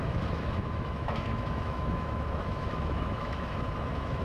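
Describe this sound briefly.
Canadian Pacific diesel locomotive running with a steady low rumble as it is turned on a yard turntable.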